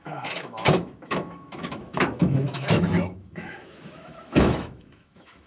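Old pickup truck's metal tailgate being bumped and pulled to free its sticky latch: a run of knocks and clanks, then one loud bang about three-quarters of the way through as it comes open.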